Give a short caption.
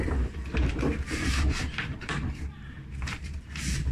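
Bosch front-loading washing machine.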